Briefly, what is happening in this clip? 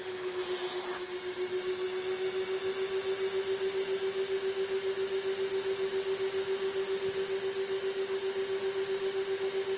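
A power drill spins a brush pad that scrubs sofa upholstery.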